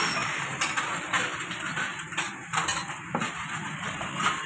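Stainless steel plates and bowls clinking and clattering as they are handled and stacked, a string of sharp knocks over a steady busy background noise.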